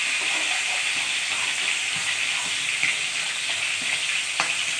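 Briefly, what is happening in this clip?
Small pomfret (rupchanda) fish frying in hot mustard oil in a metal kadai, a steady sizzle throughout.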